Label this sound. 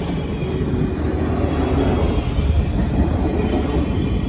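steam locomotive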